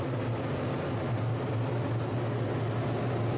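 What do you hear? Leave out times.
Powder coating booth's extraction fan running steadily: a loud, even hum with a rush of air over it.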